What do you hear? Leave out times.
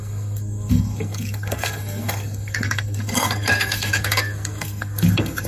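Metallic clinks and clicks of a socket wrench and a steel-pole cheater bar being fitted and levered against a rusted, seized exhaust manifold bolt, with scattered sharp clicks and short ringing metal clinks, over a steady low hum.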